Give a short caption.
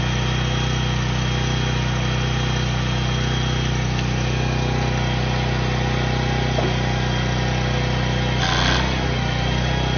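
Hydraulic power unit driving a 100-ton track pin press, running with a steady hum as the press works on an excavator track link pin.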